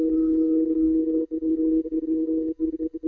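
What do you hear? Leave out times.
Several crystal singing bowls ringing together in long, overlapping tones that pulse and swell slowly.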